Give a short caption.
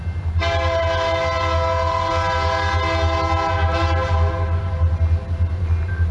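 An approaching Union Pacific SD70M diesel locomotive sounds its multi-chime air horn in three long blasts.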